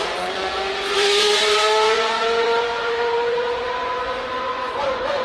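Mercedes-AMG F1 W10's turbocharged V6 hybrid engine running at a high idle in the pits. Its pitch drops sharply at the start, then creeps slowly upward, with a brief burst of hiss about a second in.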